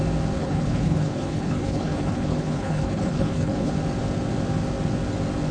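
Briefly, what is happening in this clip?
A steady mechanical hum of several held tones over a low rumble.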